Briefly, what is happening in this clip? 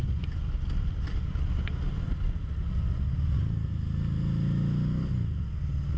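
2013 Harley-Davidson V-Rod Muscle's Revolution V-twin running while riding, heard from the bike itself with road noise.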